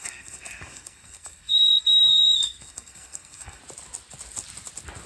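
A whistle blown with a steady, high, single pitch, two blasts about one and a half seconds in: a short one, then a longer one of about half a second. This is the kind of whistle signal used on a driven shoot or to work gundogs.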